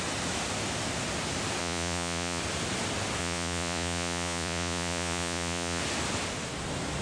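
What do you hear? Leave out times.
Steady rush of fast-flowing water close by, an even hiss with no break.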